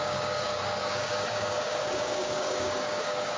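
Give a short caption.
Steady mechanical hum: an even hiss with a constant mid-pitched tone and a fainter low hum, unchanging throughout.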